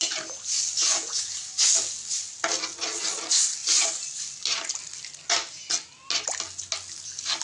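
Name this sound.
spoon stirring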